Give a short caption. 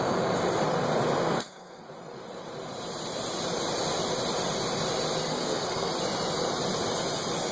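Glassblower's hand torch burning with a steady hissing rush as it heats glass on a glass lathe.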